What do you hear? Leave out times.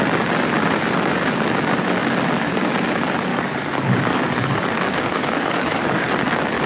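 Steady rain falling, an even hiss with occasional individual drops standing out.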